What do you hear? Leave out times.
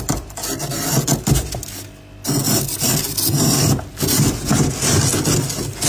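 Thick built-up freezer frost being scraped off the shelves with a hand tool: an irregular run of scraping strokes, some short and some drawn out.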